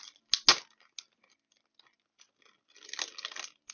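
Clear plastic packaging crinkling as a small carded packet is handled, with two sharp snaps about half a second in, the loudest sounds, and a longer run of crinkling about three seconds in.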